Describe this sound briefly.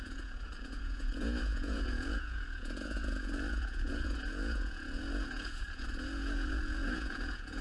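Dirt bike engine running and revving up and down as the bike is ridden over a rough trail, with wind rumble on the microphone and the rattle of the bike over bumps.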